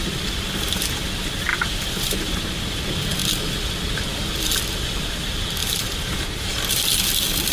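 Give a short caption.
Candle wax melting and bubbling in a steel bowl on an induction cooktop, sizzling and crackling with scattered sharp pops.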